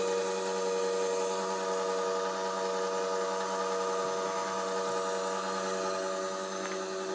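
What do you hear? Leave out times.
Electric screw oil press running steadily while it presses nigella (kalonji) seeds, giving a constant motor hum and whine made of several fixed tones.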